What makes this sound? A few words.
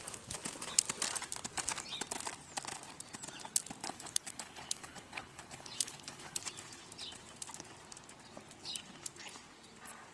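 horse hooves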